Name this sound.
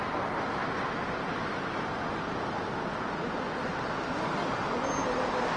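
ambient noise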